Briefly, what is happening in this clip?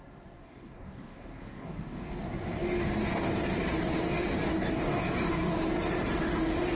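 ScotRail Class 334 electric multiple unit, two units coupled, passing through the station at speed.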